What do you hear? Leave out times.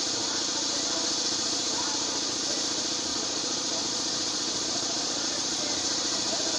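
A motor running steadily: a fast, even pulsing hum under a constant high hiss, unchanging throughout.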